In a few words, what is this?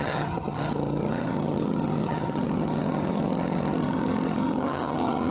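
motorcycle engine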